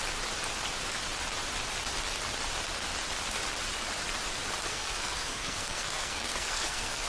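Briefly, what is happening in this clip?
Steady rain falling on grapevine leaves, with many individual drops striking close by as fine ticks over an even hiss.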